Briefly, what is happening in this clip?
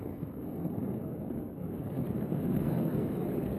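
Wind noise on the camera microphone of a paraglider in flight.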